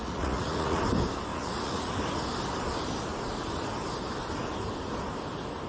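Sea surf washing steadily on the shore, with wind buffeting the microphone; the wash swells briefly about a second in.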